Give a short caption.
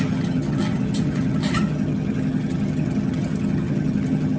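Pickup truck engine idling steadily.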